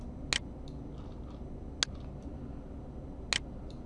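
Computer mouse button clicking: four sharp clicks, two close together at the start, then two more about a second and a half apart.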